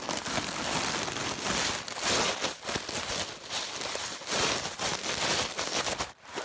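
Dry leaves loudly crackling and crunching right against the phone's microphone, a dense run of tiny crackles that stops abruptly shortly before the end.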